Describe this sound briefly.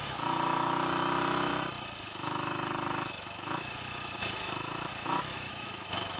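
Royal Enfield Continental GT 250's freshly rebuilt single-cylinder four-stroke engine running under way.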